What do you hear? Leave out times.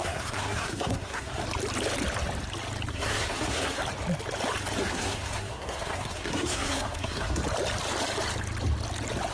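Water rushing and splashing close to the microphone along the side of a slowly moving boat, with many small splashes where a brown trout is held in the flow.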